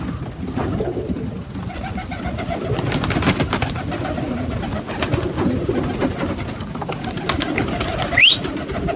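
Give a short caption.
Tippler pigeons cooing, a continuous murmur with scattered clicks.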